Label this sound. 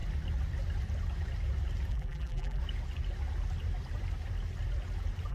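stream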